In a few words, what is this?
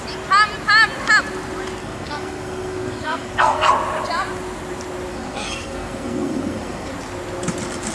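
dog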